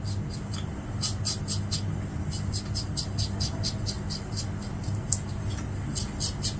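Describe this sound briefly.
Safety razor scraping through several days' stubble on a lathered cheek: a faint, quick run of crackling ticks with each stroke.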